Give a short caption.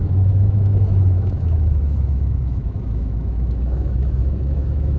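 Car engine and road noise heard from inside the moving car's cabin.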